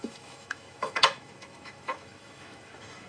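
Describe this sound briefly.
A handful of light, sharp clicks and knocks.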